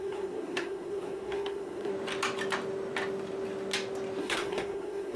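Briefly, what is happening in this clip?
Scattered clicks and light knocks of the Elecraft KX3 transceiver's case being pulled open by hand.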